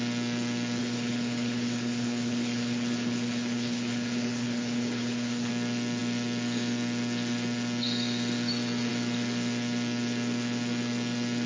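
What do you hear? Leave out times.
Steady electrical mains hum on the recording, with a low buzz and many overtones.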